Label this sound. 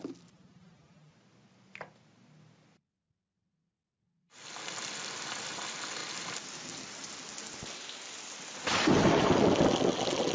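rain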